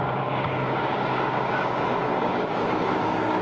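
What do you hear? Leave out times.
Several V8 touring race cars running at race pace, their engine notes rising and falling in pitch as they accelerate, change gear and brake.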